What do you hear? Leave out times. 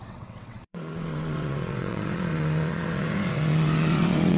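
A motor vehicle engine running steadily as a low hum.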